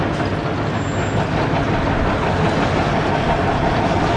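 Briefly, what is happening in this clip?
Several Komatsu crawler excavators working in a rock pit.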